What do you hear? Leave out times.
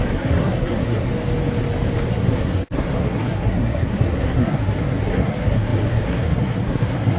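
Safari bus running along a road, heard from inside the cabin: a steady low rumble of engine and road noise.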